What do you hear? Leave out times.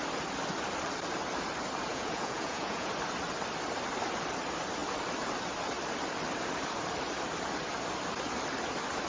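A small waterfall splashing into a rocky stream, with the stream rushing over the rocks: steady, unbroken water noise with no change in level.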